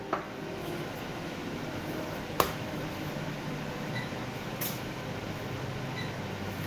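An egg cracked against a glass bowl: a few sharp clicks, the loudest about two seconds in, over a steady background hiss.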